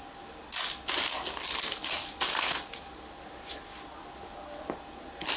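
Plastic board-game pieces on their sprues being handled and set down on a table: a run of rustling and light clattering for about two seconds, then one more short rustle near the end.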